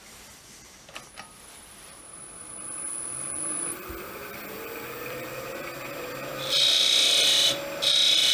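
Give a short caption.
Wood lathe running up to speed.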